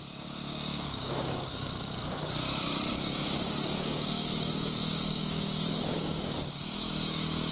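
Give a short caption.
Honda CRF250X enduro bike's single-cylinder four-stroke engine running under way, its revs rising and falling with the throttle.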